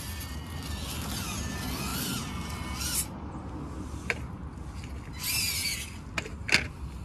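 Axial SCX24 1/24-scale micro crawler's small electric motor and gears whining, the pitch rising and falling with the throttle as it climbs over rocks, then a few sharp clicks and knocks in the second half as it bumps over the rocks.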